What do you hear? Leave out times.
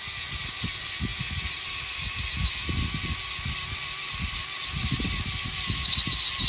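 Small electric motors and gearboxes of a radio-controlled model crawler tractor and its rotary super seeder whining as the seeder tills wet soil.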